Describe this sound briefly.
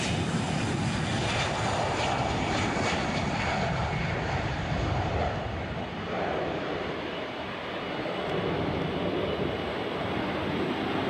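Airbus A320 jet engines at takeoff power as the airliner rolls down the runway and climbs away.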